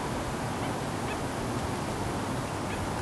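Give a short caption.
Steady outdoor background noise.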